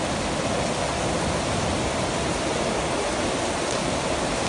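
Heavy downpour pouring steadily: a dense, even hiss of rain.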